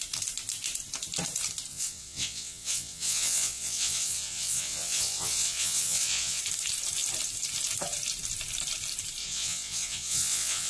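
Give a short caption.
Mustard seeds and spices tempering in hot oil in a stainless steel kadai. Separate sharp pops and crackles come first.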